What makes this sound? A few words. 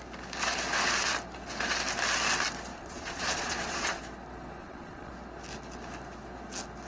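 bubble wrap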